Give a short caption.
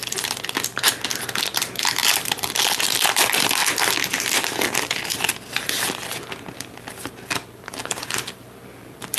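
Foil wrapper of a Pokémon trading card booster pack being crinkled and torn open by hand.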